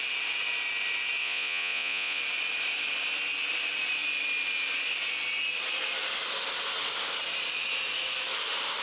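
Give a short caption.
Angle grinder with a cut-off disc cutting through a metal bar: a steady high whine over a grinding hiss with no break.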